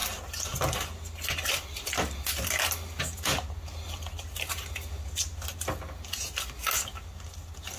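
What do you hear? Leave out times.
Old black tape being peeled off in a long strip, coming away in irregular sharp crackles and ticks, over a low steady hum.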